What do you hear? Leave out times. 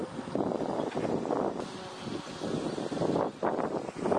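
Indistinct voices with wind buffeting the microphone.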